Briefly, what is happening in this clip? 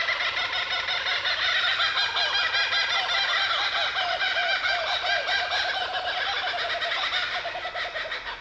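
Many birds calling and chattering together in a dense, continuous chorus.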